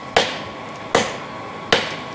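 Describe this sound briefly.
Blacksmith's hammer striking hot steel on an anvil, forging an old adjustable wrench into a knife blade.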